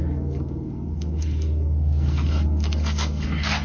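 Pliers working on a bare metal gear-shift lever, making a few light clicks and scrapes, over a steady low hum.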